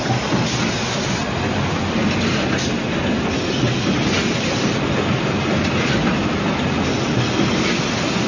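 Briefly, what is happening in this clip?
Automatic toilet-paper and kitchen-towel roll bundling machine running: a loud, steady mechanical clatter with frequent clicks and knocks from its moving parts.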